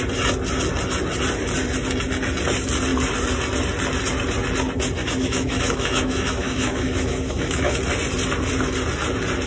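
Shaving brush with a Declaration Grooming B5 knot swirling shave-soap lather over a stubbled face and beard: a faint, continuous scratchy swishing of bristles on skin as the lather is built.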